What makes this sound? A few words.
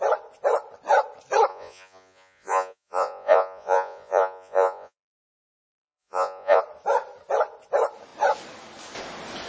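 dog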